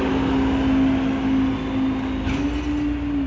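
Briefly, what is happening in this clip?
Rear-loader garbage truck.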